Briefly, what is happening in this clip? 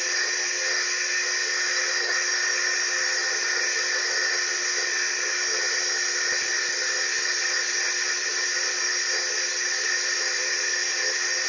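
Foredom bench lathe spinning a core drill with a wet stone held against it, grinding the stone round: a steady high-pitched whine.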